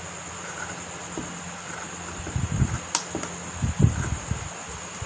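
Scissors cutting through cotton wax-print fabric, faint snips against a steady high hiss, with several soft knocks of the scissors and hands on the table and one sharp click about three seconds in.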